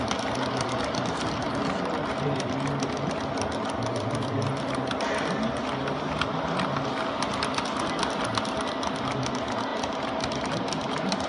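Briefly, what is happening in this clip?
LGB garden-scale model freight train rolling past, its long string of wagons rattling steadily with a stream of fine metallic clicks from the wheels on the track.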